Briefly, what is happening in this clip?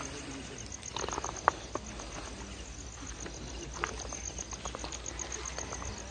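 Night insects calling together.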